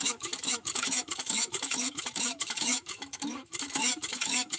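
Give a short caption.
Cast-iron hand pump being worked rapidly to prime it: repeated rasping, clanking strokes of the handle and plunger, with sucking and gurgling of water and air.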